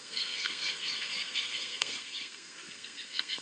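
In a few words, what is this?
bird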